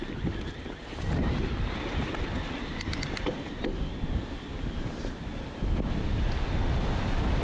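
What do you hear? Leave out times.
Wind buffeting the camera microphone over the rumble and rattle of an electric mountain bike riding a rough, stony track.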